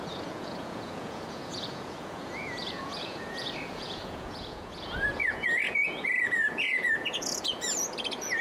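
Songbirds singing: a few faint chirps at first, then, from about halfway through, a lively run of quick, varied whistled notes.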